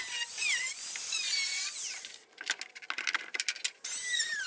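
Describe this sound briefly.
Grinder cutting sheet steel in bursts, the disc squealing against the metal.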